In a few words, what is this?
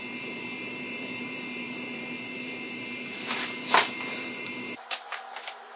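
electrical hum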